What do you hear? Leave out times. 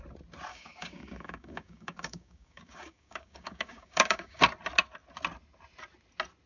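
Hands working in a Razor E100 scooter's plastic battery tray, pulling out wires and plug connectors: irregular clicks, knocks and rustling of plastic and wire.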